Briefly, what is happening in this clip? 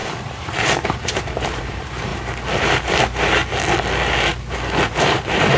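Rubber-gloved hands squeezing and kneading a Scrub Daddy sponge in a bucket of thick cleanser suds.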